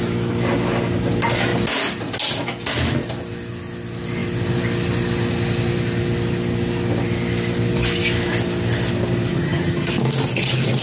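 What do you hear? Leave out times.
Gas stove burner under a steel pot being turned on: a few sharp clicks early.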